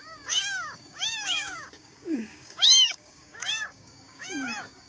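Very young kittens crying, about six short high mews that rise and fall in pitch, the loudest about three seconds in. This is the hungry crying of orphaned kittens calling for milk.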